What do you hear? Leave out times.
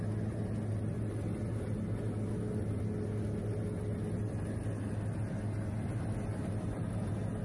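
Kitfox light airplane's piston engine and propeller in cruise, a steady drone heard from inside the cabin.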